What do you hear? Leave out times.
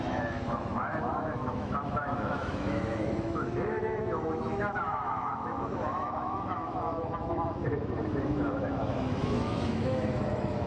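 Suzuki GSX1400's inline-four engine revving up and down over and over, its pitch rising and falling as the bike accelerates out of and slows into tight turns around cones.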